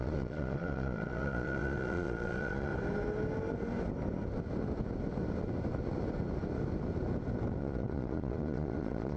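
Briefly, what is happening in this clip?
Open-cockpit track car at speed on a circuit: heavy wind rush over the cockpit mixed with the engine running, its revs rising and falling in places.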